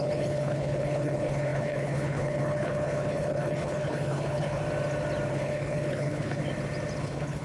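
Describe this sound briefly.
Diesel locomotive engine running unseen at a distance, a steady low drone with a steady whine above it, slowly fading.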